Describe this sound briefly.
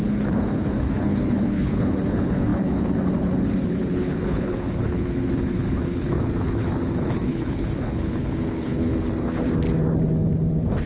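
Sport bike's inline-four engine running at a steady cruising note, with wind rushing over the camera microphone.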